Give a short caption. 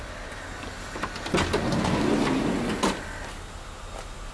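Van door mechanisms.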